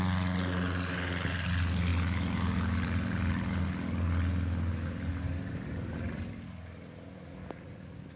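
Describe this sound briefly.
Cessna 172 taking off: its propeller and piston engine at take-off power drone loudly as it passes close.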